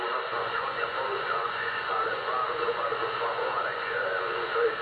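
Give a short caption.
CB radio in receive on upper sideband.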